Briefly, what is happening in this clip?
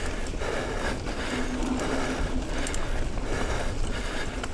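Full-suspension mountain bike riding over a forest dirt track: tyre noise over the ground with irregular rattles and knocks from the bike.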